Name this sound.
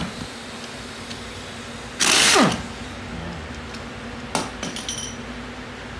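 impact wrench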